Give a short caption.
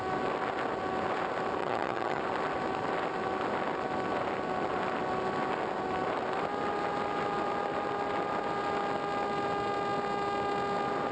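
Propeller motor of a small RC aircraft whining steadily, heard from the onboard camera with a strong rush of wind over the microphone.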